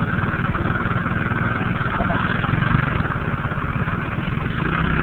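Small single-cylinder engines of two mini ATVs, a Honda ATC 70 and a Yamaha 4-Zinger, running steadily at low speed with a fast, even putter.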